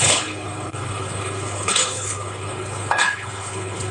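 Stainless steel dishes clinking three times, each with a short metallic ring, as a steel plate and mixing bowl are knocked together while dough balls are shaped.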